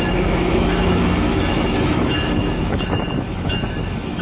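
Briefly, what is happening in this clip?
GO Transit commuter train arriving.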